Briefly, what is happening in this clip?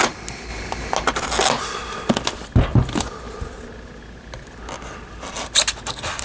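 A folding knife, a Chris Reeve Sebenza, slitting packing tape and plastic wrap on a cardboard parcel. The plastic crinkles and tears, with irregular sharp scratchy clicks.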